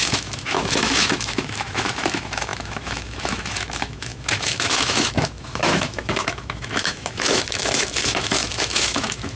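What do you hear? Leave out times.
Foil wrappers on trading card packs crinkling and tearing in irregular bursts as they are handled and ripped open, with sharp snaps now and then.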